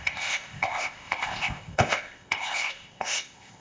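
A utensil scraping the inside of a pan in short repeated strokes, about two a second, with a faint squeak in each stroke, as thick, sticky sauce is scraped out.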